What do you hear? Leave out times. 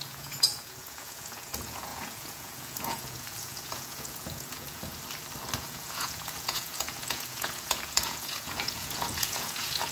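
Besan-battered eggs and potato slices deep-frying in hot oil: a steady sizzle full of fine crackling pops.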